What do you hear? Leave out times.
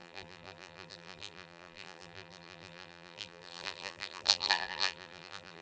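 Metal spoon scraping and clinking against a stainless steel mixing bowl.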